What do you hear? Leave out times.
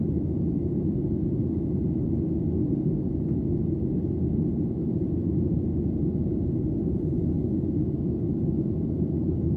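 Boeing 737-800 in flight, heard inside the passenger cabin: a steady low roar of engine and airflow noise from its CFM56 turbofans.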